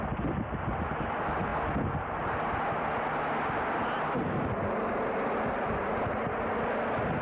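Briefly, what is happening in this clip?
Steady road and engine noise from a vehicle travelling at speed, with wind buffeting the camcorder microphone.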